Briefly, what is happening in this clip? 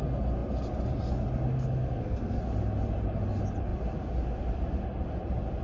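Car interior noise while driving on a paved road: a steady low rumble of engine and tyres.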